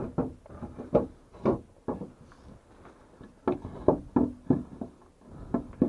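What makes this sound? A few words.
wooden debris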